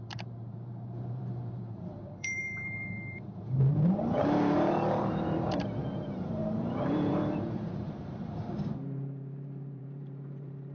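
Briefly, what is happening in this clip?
2020 Dodge Charger SRT Hellcat Widebody's supercharged 6.2-litre HEMI V8 driving, running at steady revs with sudden jumps in pitch and loudness.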